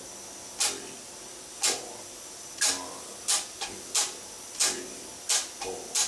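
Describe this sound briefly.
Electric guitar played as short, muted, percussive strums.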